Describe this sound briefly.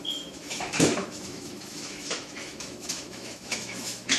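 A Saint Bernard puppy and a small Shih Tzu playing rough on a vinyl tile floor: irregular scuffling and claw clicks, with brief dog vocal sounds.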